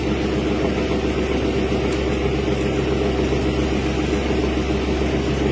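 A steady machine hum, low and even, with a hiss over it, as of a motor running without change.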